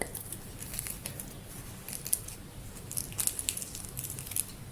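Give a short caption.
Soft whispering, with scattered light clicks and rustles of small objects being handled in a woven rope basket.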